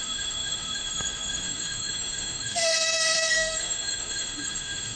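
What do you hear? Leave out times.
Railway crossing warning bell ringing steadily while an ES1P Lastochka electric train approaches.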